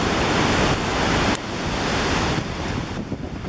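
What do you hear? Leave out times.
Steady rushing noise of wind buffeting the microphone, with an uneven low rumble.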